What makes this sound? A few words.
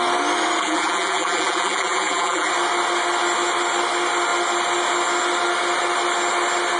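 router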